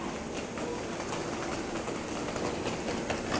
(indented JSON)
{
  "title": "Mechelen, Belgique - Mechelen station",
  "date": "2018-10-21 11:04:00",
  "description": "The Mechelen station. In first, a walk in the tunnel, with announcements about a train blocked in Vilvoorde. After on the platforms, a train leaving to Binche, a lot of boy scouts shouting ! At the end, a train leaving to Antwerpen, and suddenly, a big quiet silence on the platforms.",
  "latitude": "51.02",
  "longitude": "4.48",
  "altitude": "17",
  "timezone": "Europe/Brussels"
}